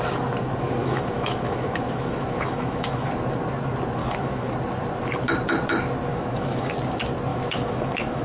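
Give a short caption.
Close-miked eating sounds: chewing and mouth smacks as chicken stew and boiled cocoyam are eaten by hand, heard as scattered small clicks over a steady low background hum.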